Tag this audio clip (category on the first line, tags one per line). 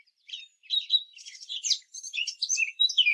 Sound effects > Animals
blackcap
songbird
morning
nature
chirp
Bird
field-recording
birds